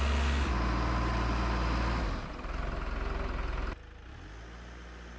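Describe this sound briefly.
Telehandler engine being started: clattering and knocks.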